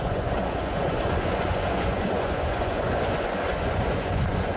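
African elephants wading through a dam, water sloshing and splashing steadily around their legs, with a low rumble of wind on the microphone.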